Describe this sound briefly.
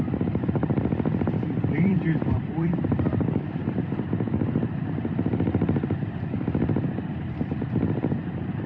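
Semi truck's diesel engine running at low speed, heard inside the cab as a steady rapid pulsing while the rig reverses a trailer into a dock.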